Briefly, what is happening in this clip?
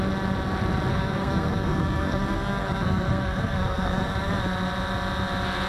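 DJI Phantom 1 quadcopter's brushless motors and propellers running in flight, a steady multi-tone whine heard up close from a camera mounted on the drone. The pitch wavers and glides slightly as the motor speeds shift to steer and hold height.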